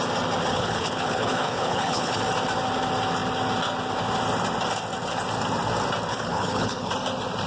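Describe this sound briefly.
Tractor engine running steadily together with the machinery of a Brouwer RoboMax sod harvester at work, with a few sharp clicks from the harvester.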